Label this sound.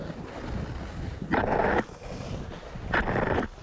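snowboard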